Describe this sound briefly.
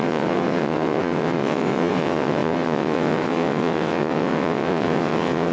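Loud, steady rumble and rattle of a New York City subway train.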